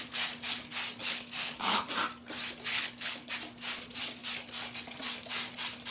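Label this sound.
rubbing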